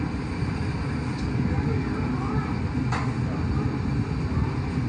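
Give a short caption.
Steady low roar of a glassblowing furnace's gas burners, heard from the open glory hole.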